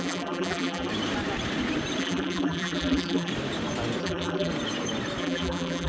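Ride-on miniature railway train hauled by a miniature BR class 31 locomotive, running along the track: a steady rumble of wheels on rail with light clicks.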